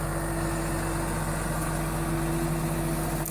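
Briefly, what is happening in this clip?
Case skid steer loader's engine running steadily under throttle while the grapple carries a tree limb.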